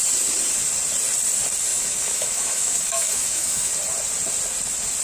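Soya chunk curry sizzling in a metal kadai just after brewed tea has been poured in, a steady hiss, while a metal spatula stirs it. A single sharp tap about three seconds in.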